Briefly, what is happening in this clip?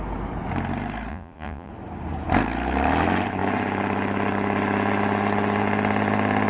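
Off-road trial truck's diesel engine working hard under load through deep mud.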